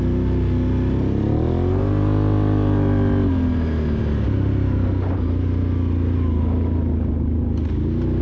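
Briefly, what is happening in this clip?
Can-Am Outlander 850 XT ATV's Rotax V-twin engine running.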